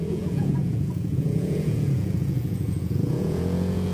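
Motorcycle engines running at idle among a group of stopped bikes, a rough uneven rumble; about three seconds in an engine settles into a steadier, even hum.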